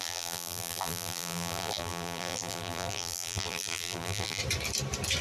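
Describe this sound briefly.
Plastic packaging crinkling and rustling in the hands as a package is opened.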